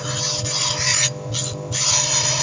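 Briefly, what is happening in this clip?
Crown bench grinder running with a steady motor hum while a flat metal arrowhead piece is pressed against its stone wheel, throwing sparks.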